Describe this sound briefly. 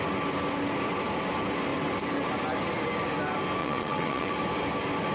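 A row of pellet mills running, each driven by a large electric motor: a loud, steady industrial din with a steady whine held throughout.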